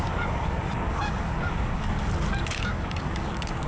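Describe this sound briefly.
Wind rumbling steadily on the microphone.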